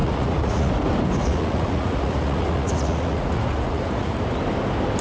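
Steady outdoor rushing noise, with a few faint high bird chirps and, near the end, a clearer high bird call that slides downward.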